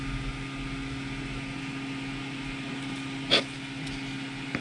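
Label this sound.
plastic parts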